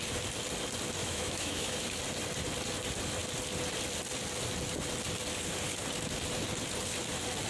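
Heavy rain pouring onto a paved city street and footpath, a steady, even hiss, with a faint steady hum underneath.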